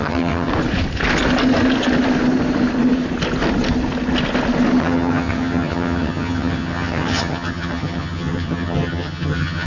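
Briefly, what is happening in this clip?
Mountain bike riding a dirt forest singletrack: tyres rolling over dirt and roots with wind on the microphone, and sharp knocks and rattles from the bike as it hits roots.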